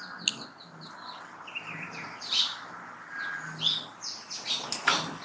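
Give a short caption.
A bird calling faintly.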